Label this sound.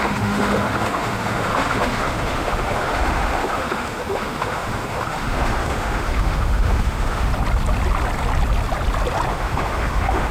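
water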